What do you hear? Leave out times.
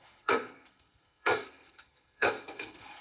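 Sharp hammer-like strikes on a crane-hung steel concrete bucket.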